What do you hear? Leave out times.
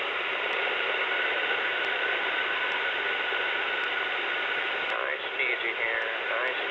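Steady engine and wind noise of a weight-shift trike in flight, heard through the aircraft's headset intercom: a constant hiss with a faint steady engine tone, with no change in power.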